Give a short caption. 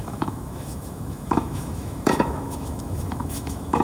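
Tennis rally.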